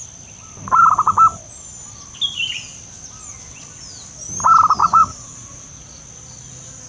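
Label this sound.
dove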